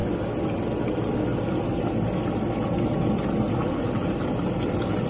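Pot of stew boiling on a gas stove: a steady, dense bubbling.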